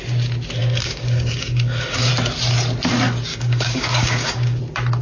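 Handling noise from a power supply and its cord being picked up and tried: scattered rustles, light clicks and knocks. Under them runs a low hum that pulses about twice a second.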